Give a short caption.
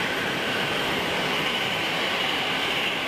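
Airbus A340-300's four CFM56 jet engines running at taxi idle as the airliner rolls along the taxiway, a steady rushing hum.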